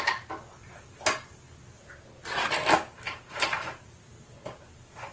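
A dual-layer zebra roller blind being lowered by hand: a few faint, short bursts of rustling and clicking from the blind, with one sharp click about a second in.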